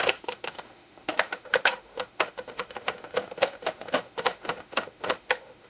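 Screwdriver working a screw out of a metal insert in the plastic oscilloscope case, making a run of sharp, irregular clicks, about three to four a second.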